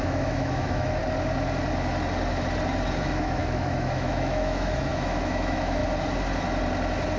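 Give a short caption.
Perkins diesel engine of a Massey Ferguson MF50E backhoe running steadily as the machine works its way along a gravel driveway, heard from the operator's seat.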